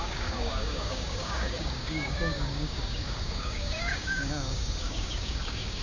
臺灣大學, Taipei City - Walking in the university
Walking in the university, Holiday Many tourists, Very hot weather
Da’an District, Taipei City, Taiwan